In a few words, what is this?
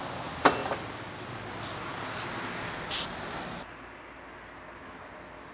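engine cylinder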